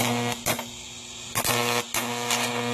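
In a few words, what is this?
TIG welder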